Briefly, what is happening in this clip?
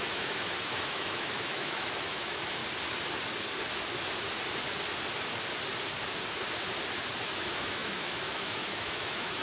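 Steady, even rush of a tall waterfall's falling water, unchanging throughout.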